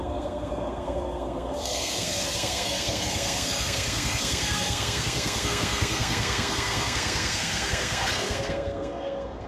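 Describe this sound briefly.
Steam-powered sawmill machinery running: flat belts and pulleys turning with a steady low rumble. Loud steam hissing comes in several long spells over it.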